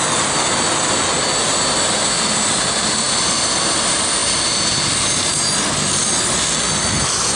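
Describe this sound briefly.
Walkera 4F180 flybarless micro RC helicopter in flight: a steady high whir and whine from its electric motors and rotors, the pitch gliding up and down as the throttle changes.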